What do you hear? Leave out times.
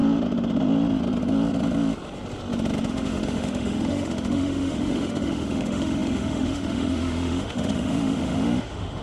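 Off-road motorcycle engine heard onboard, pulling steadily under throttle up a climb.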